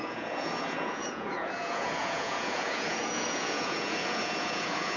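Steady rushing background noise with a faint high whine that drifts a little in pitch.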